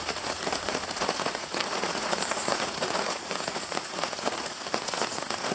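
Steady rain falling, with dense, fine drops pattering on a tarp overhead.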